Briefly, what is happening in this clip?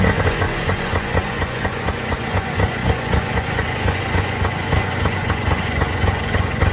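Two-stroke auto-rickshaw engine idling while its carburetor screw is being adjusted to set the idle.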